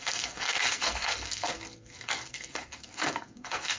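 Clear plastic wrapping crinkling in the hands in irregular bursts as a small wrapped package is unwrapped and cut open with scissors.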